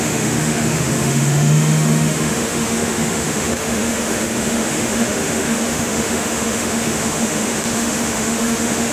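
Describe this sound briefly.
Steady mechanical hum with a high hiss, as from a fan or air-conditioning unit running.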